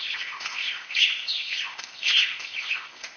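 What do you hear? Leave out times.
Several pet budgerigars chattering and warbling continuously.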